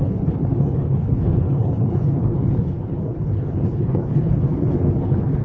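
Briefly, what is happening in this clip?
Car running at road speed, heard from inside the cabin: a steady low drone of engine and tyre noise.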